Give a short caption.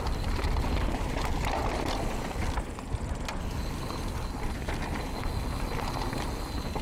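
Mountain bike descending a dirt and gravel trail: tyres rumbling over the surface and the bike rattling over bumps.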